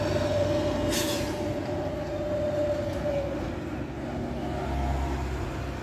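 Trucks passing on the road: engines and tyres going by. A steady whine runs through the first half, and a short hiss comes about a second in.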